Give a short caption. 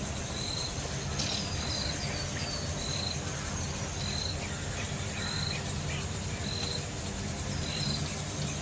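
Outdoor wildlife ambience.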